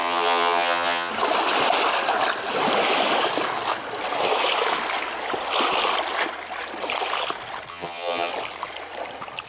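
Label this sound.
water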